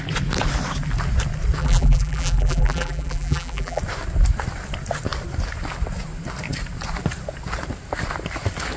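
Footsteps of two people walking on a dirt trail strewn with dry leaves, an irregular run of crunches and scuffs over a low rumble.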